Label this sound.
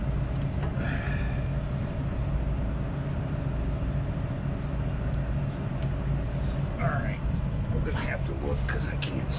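grease gun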